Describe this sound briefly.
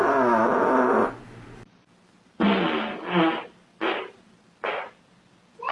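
A long, wavering fart.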